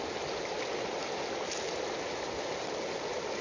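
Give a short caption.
River water running steadily over shallow gravel and stones, a continuous rush of flowing water, with a couple of faint clicks.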